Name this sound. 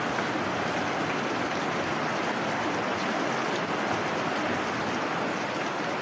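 rain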